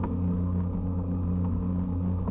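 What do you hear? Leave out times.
Generic 52cc air-cooled two-stroke outboard motor, a string-trimmer-type engine, running at a steady speed and pushing a kayak along, its note holding constant.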